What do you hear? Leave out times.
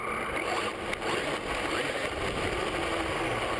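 HPI Mini Trophy RC truck heard from on board while driving fast on asphalt. Its VXL-3s brushless electric motor whines, rising and falling in pitch with the throttle, over gear and tyre noise.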